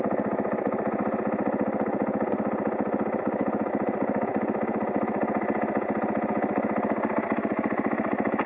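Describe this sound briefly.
2011 Kawasaki KX450F's single-cylinder four-stroke engine under way, heard from a helmet-mounted camera.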